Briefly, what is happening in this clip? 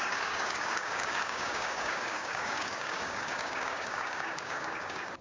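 Audience applauding.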